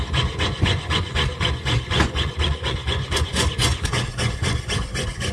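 Fine jeweler's saw blade cutting through a copper-nickel Susan B. Anthony dollar, a quick rasping back-and-forth of about six strokes a second. This is the final cut that frees the last pieces of a coin jigsaw puzzle.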